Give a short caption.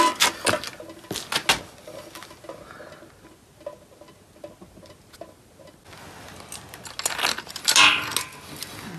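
Metal clicks and clinks from a small model artillery cannon being handled and loaded, with a few louder clanks and one sharp click.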